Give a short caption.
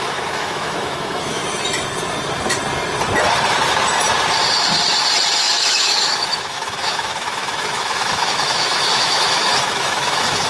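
Crankshaft factory machinery running.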